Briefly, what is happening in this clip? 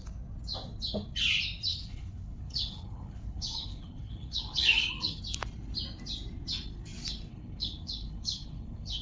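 Small birds chirping over and over, short high chirps with a few longer falling calls, over a steady low rumble and a faint high pulsing tone.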